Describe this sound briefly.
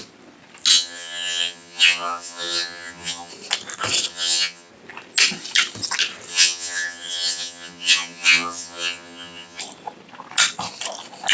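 Close-miked chewing of a mouthful of rice and mutton curry, with wet mouth clicks and smacks coming irregularly, and soft squishing of rice being worked by fingers.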